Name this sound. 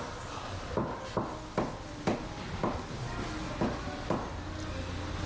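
knocks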